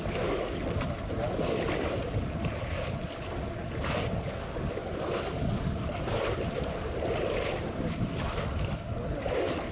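Wind buffeting the microphone at sea, with waves splashing against the hull of a small outrigger boat in recurring surges.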